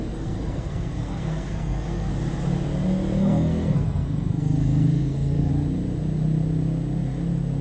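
A motor vehicle's engine running close by, a low steady hum whose pitch rises and dips about two and a half to three and a half seconds in before settling again.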